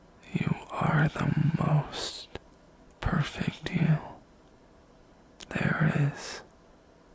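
A man's soft, close-up whispered voice in three short phrases, with a couple of sharp clicks between them.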